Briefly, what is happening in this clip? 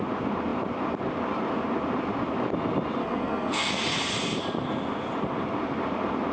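Diesel truck engine idling, a steady low rumble heard from inside the cab.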